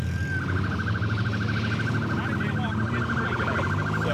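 A police siren sounding a high tone that starts about half a second in and quickly turns into a fast, even pulsing. A low steady drone runs underneath.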